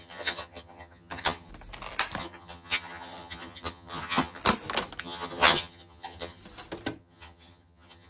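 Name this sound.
plastic packaging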